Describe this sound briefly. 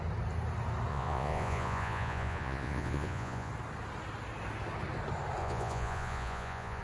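Road traffic: cars and light trucks driving across a railroad grade crossing one after another, with engines running and tyres on the pavement, swelling and fading as each passes.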